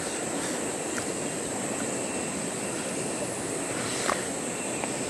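Steady high-pitched insect drone over a quiet, even outdoor hiss, with a faint click about four seconds in.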